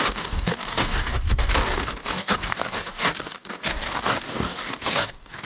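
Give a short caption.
Snowshoes crunching and crackling through packed snow with each step, an irregular run of crisp crunches that goes on throughout.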